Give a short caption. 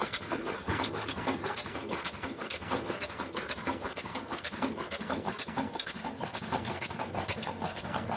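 Old stationary diesel engine built by Modern Industries, Daska, running steadily, each firing stroke a regular, evenly paced knock with metallic clatter.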